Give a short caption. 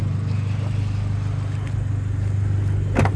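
Abarth 595 Turismo's 1.4-litre turbocharged four-cylinder engine idling with a steady low hum.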